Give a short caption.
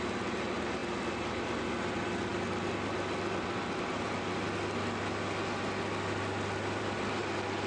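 Diesel engine of an HST (Class 43) power car running steadily at low speed.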